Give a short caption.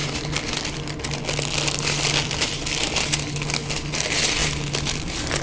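Small plastic bags of diamond-painting drills (rhinestones and special-shape gems) crinkling and rustling as they are handled, with dense crackles throughout.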